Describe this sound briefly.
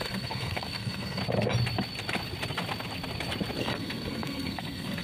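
Scattered light clicks and knocks of wooden and metal parts being handled on a homemade wooden sharpening-machine linkage.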